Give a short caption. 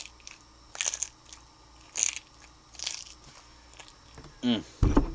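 Crunchy hard taco shells filled with Salisbury steak and mac and cheese being bitten and chewed close to the microphone.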